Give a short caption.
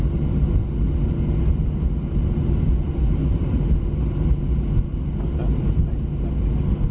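Cabin noise of a Boeing 737-900 taxiing, heard from a window seat over the wing: its CFM56-7B jet engines run at taxi idle under a steady rumble.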